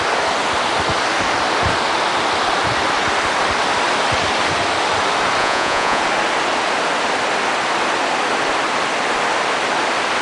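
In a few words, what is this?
rain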